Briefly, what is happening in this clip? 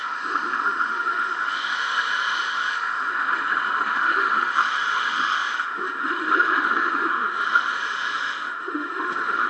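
A scuba diver breathing through a regulator underwater.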